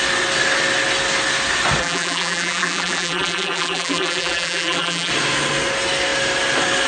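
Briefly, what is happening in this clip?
iRobot Roomba robot vacuum running as it moves across the floor.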